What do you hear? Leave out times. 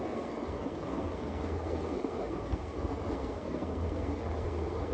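River water rushing steadily through a shallow rapid.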